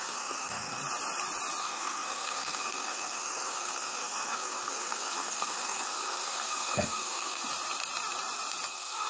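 Steady hissing suction of a Nola dry-field system drawing air and saliva from the patient's mouth, with a few faint clicks from metal dental instruments and a brief low thump about six and a half seconds in.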